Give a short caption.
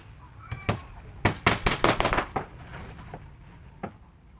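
Sharp knocks of wood on wood and a claw hammer at a wooden workbench as laminated plywood wheel discs are handled.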